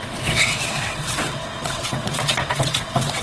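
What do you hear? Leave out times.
Silicone spatula stirring and scraping choux pastry dough in a stainless steel saucepan: flour being beaten into melted butter and water until the dough comes together.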